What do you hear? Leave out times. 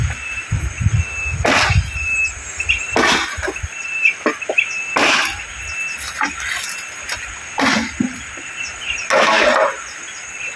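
Machete blade chopping green bamboo poles.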